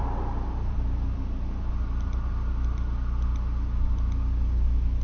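Scattered sharp clicks at a computer, often in quick pairs, over a low steady hum.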